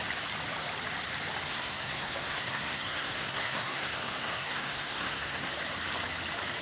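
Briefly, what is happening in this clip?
Small waterfall splashing and trickling over rocks, a steady rush of running water.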